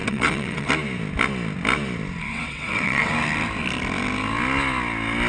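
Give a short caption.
Motocross bike engine revving up and down again and again as it is ridden hard over a dirt track, heard from the bike's own camera with wind noise.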